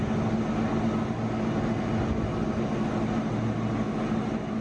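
A BB306 diesel-hydraulic locomotive's engine running with a steady low hum.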